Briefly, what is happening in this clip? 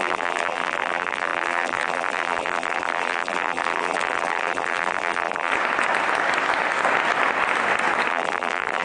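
Audience applauding.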